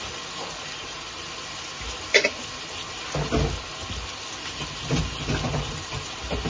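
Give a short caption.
Scattered knocks and clatters of a spoon and spice containers against an aluminium pot as whole spices and pepper go into chopped onions, over a steady background hiss.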